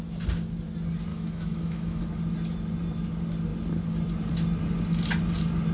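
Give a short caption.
Steady low drone of the train's idling diesel engine heard from inside the cab while standing, slowly getting louder.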